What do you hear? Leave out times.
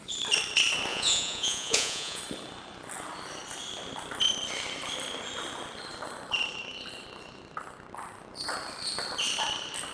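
Table tennis ball struck back and forth with rackets and bouncing on the table: irregular runs of sharp ticks, each with a short ring.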